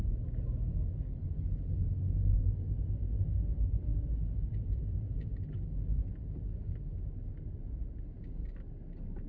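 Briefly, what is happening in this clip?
A car driving slowly, heard from inside: a steady low rumble of engine and tyres on the road, with a few light rattles and ticks.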